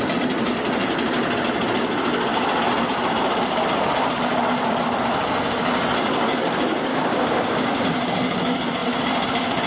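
Live-steam Wren miniature locomotive running steadily under steam: a fast, even beat from its exhaust and motion, with no let-up.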